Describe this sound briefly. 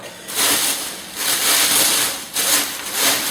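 Clear plastic wrapping crinkling and rustling as a padded gig bag is pulled out of it and handled.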